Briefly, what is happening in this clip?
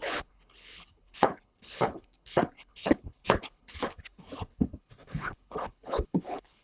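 Kitchen knife cutting a raw potato on a wooden cutting board.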